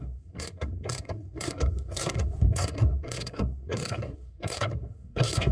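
Irregular metal clicks, taps and scrapes of a plumbing fitting being handled and threaded onto the water heater's check valve line.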